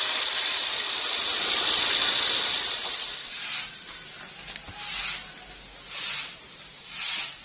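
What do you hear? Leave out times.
Band sawmill blade cutting through a mahogany log.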